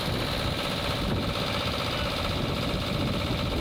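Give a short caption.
A fire engine's engine running steadily close by, driving the pump that feeds the hose lines.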